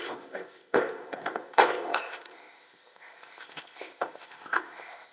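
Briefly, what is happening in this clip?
Metal clunks and knocks as a small Robin engine is lifted off a go-kart's steel frame.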